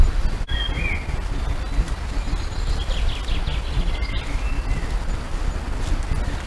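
Woodland ambience: a steady low rumble with faint high bird calls over it. There is a short call about a second in and a quick run of chirps around three seconds in.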